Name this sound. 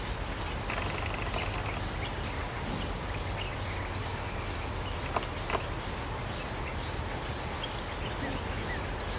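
birds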